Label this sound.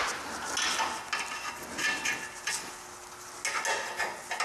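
nuts and bolts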